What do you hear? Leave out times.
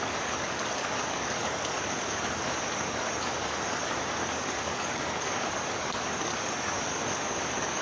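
Steady heavy rain: an even hiss of rainfall with scattered sharp taps of individual drops, over a steady high-pitched tone.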